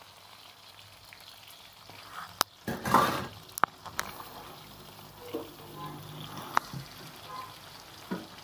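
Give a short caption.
Food frying in hot oil, sizzling steadily.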